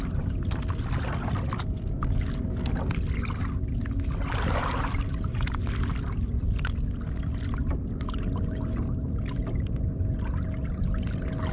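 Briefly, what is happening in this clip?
Water splashing and lapping against the hull of a Hobie Mirage pedal kayak in short irregular splashes, over a steady low rumble and a faint steady hum.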